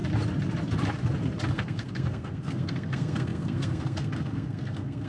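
Van being driven on a wet city road, heard from inside the cab: a steady low engine and road rumble with tyre hiss, broken by frequent light clicks and rattles.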